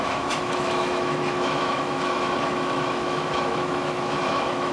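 Bosch dryer running with a steady mechanical hum and a rattle, with a few sharp clicks in the first second. The owner says the drum is perfectly balanced, so the rattle is not from an unbalanced load.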